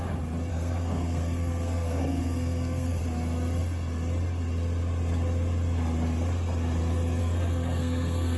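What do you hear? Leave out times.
Caterpillar 336 hydraulic excavator's diesel engine running under digging load with a steady low drone.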